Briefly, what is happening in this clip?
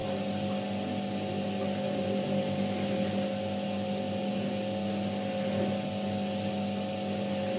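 Światowit M4 impeller washing machine running a wash: its EDA SED-110-4 motor hums steadily while the impeller swirls the water and laundry in the tub.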